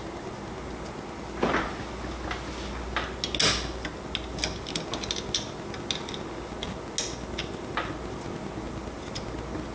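Scattered small clicks and ticks of hands handling the printer's metal hotend parts while its screws are being turned back in, with a sharper click about three and a half seconds in.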